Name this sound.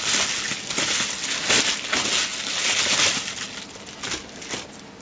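bubble wrap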